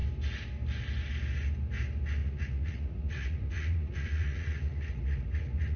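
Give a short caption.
Dorco PL-602 plastic double-edge safety razor scraping through lathered stubble on the neck in runs of short quick strokes, with brief pauses between runs, over a steady low hum.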